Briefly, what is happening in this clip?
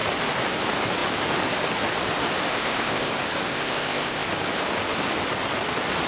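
A steady, even hiss of noise with no distinct engine note or other event standing out.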